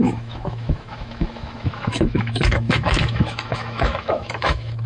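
Slate stones clinking and knocking together as they are handled and passed down off a dry-stone wall: an irregular run of sharp knocks and clicks, busiest in the second half, over a low steady hum.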